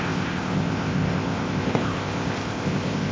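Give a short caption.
Vehicle engine running with road and traffic noise: a steady low hum under a wash of noise.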